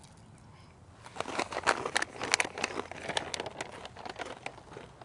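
A plastic snack bag crinkling and crackling in a hand, in quick irregular crackles that start about a second in and go on for a few seconds.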